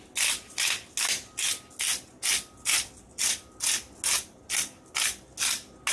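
Pepper grinder being twisted to grind peppercorns, a steady run of short crunchy ratcheting strokes, about two a second.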